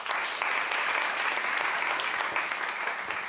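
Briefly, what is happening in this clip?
A small audience applauding.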